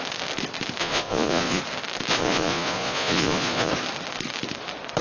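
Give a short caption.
A 200-gram consumer firework cake firing shot after shot. Its tubes launch one after another and the shells burst overhead, the reports coming in quick succession.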